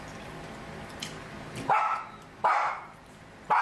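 A dog barking three times, short sharp barks roughly a second apart in the second half.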